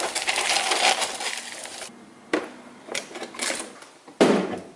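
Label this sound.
paper crinkling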